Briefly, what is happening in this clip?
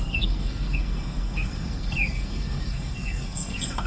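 Small birds chirping in many short high notes throughout, with a few sharp clicks, over a low steady hum.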